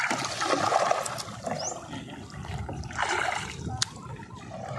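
Shallow water splashing and trickling in irregular spells, as hands and feet move through it, with one sharp knock about four seconds in.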